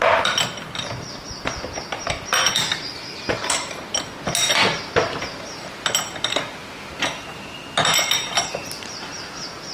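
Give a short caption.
Metal tools clinking as a new spark plug is tightened.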